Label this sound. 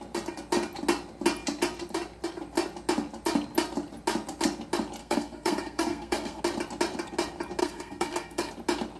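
dog eating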